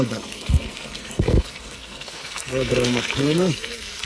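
Slurry of ground ore and water pouring and flowing through a washing channel, the wash stage that carries the crushed rock powder along so the gold can be separated. A voice is heard briefly at the start and again over the second half, with a couple of dull thuds in between.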